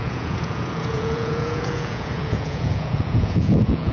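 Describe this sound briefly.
Road traffic passing through an intersection.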